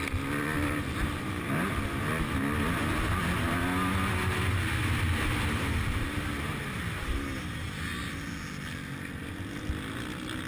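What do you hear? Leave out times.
Motocross bike engine at race pace, its revs rising and falling again and again, heard from an on-board camera under steady wind hiss.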